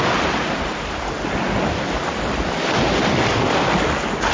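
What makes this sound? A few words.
ocean waves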